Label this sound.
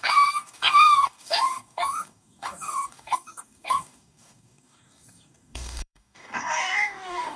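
puppy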